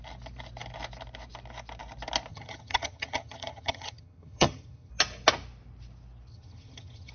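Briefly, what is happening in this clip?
Hand tools clicking and knocking while working on the B58 engine's spark plugs and ignition coils.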